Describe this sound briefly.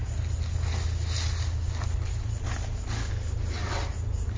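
Hands working loose soil, dry leaves and plastic while planting a seedling: irregular rustles and crackles over a steady low rumble.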